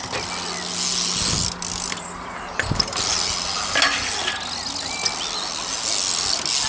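BMX bike rolling on concrete with the rear hub ticking as it coasts, with a low thud about two and a half seconds in and a sharp knock a second later, the loudest moment.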